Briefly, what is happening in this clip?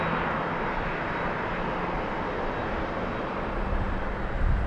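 Jet engine noise of an Airbus A320neo with Pratt & Whitney geared turbofans, climbing out after takeoff: a steady, even rush.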